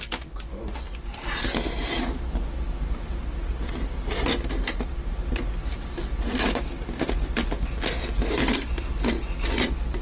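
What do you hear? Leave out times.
A cat-shaped pencil sharpener being batted and knocked about a desktop by a kitten: an irregular clatter of sharp taps and knocks as it hits and skids on the desk, over a steady low hum.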